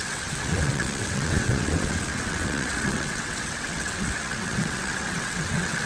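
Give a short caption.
Steady downpour of rain hissing on the ground.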